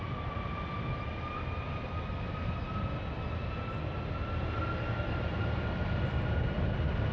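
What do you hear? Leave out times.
Twin-engine Airbus A330 jet airliner spooling up for takeoff.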